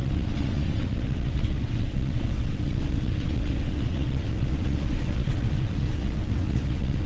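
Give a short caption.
Thaco Forland truck's diesel engine working steadily as the truck climbs a rough stony dirt track, with a constant low engine note.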